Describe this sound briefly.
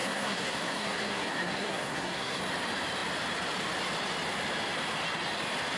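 Loaded freight cars of a long train rolling past at close range: steady wheel-on-rail noise with a faint high squeal from the wheels.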